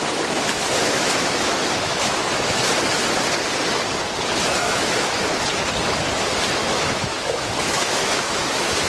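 Wind-driven waves of a reservoir breaking and washing up a concrete bank in a storm, with strong wind buffeting the microphone. A steady, unbroken rush of surf and wind.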